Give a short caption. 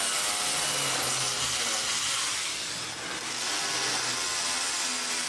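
Electric hammer drill running steadily as it bores into a concrete floor.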